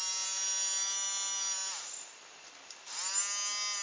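The small electric motor of a battery-powered pet nail grinder running with a high-pitched whine, switched on and off by twisting a bent paper clip over its switch. It is switched off about two seconds in and winds down, then switched on again about a second later and spins back up.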